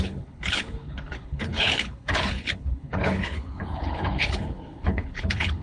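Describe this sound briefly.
Hand scraper scraping baked-on grease and ash off the steel floor of a smoker's cooking chamber in repeated short, irregular strokes, digging out a clogged grease drain.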